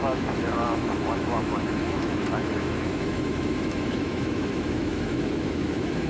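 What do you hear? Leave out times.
Steady jet engine and airflow noise heard inside the cabin of a Boeing 757-300 on approach.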